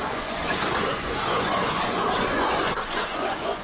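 A metal door latch clacks once at the start, then the loud, continuous rough din of a hog barn room full of pigs, mixed with the barn's ventilation noise.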